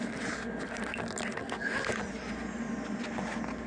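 A few small clicks and scrapes in the first two seconds as a mains power cord is pushed into the inlet of an HP DPS-1200FB server power supply and handled, over a faint steady hum.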